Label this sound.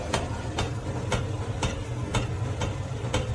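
ticking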